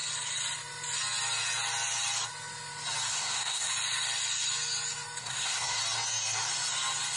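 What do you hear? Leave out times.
Wood lathe running with a steady low hum while a turning tool cuts a spinning canary wood handle blank.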